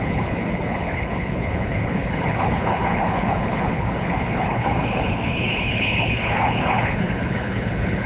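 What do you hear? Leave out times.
Interior running noise of a Taiwan High Speed Rail 700T electric trainset travelling at speed: a steady rumble of wheels and running gear with a thin, steady high whine.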